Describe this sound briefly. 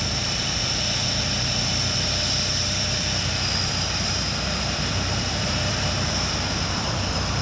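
Tornado GR4 jet engines running at idle.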